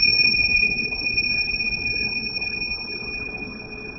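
A small bell or chime, struck once just before, ringing on as a high, clear tone that fades slowly.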